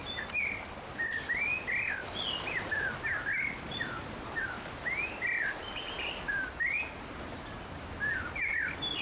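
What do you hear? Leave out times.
Birds chirping: many short, quick calls overlapping without a break over a steady background hiss.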